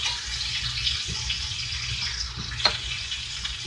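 Meat pieces sizzling steadily in a cast-iron skillet, with a spatula clicking against the pan a few times, most sharply about three seconds in.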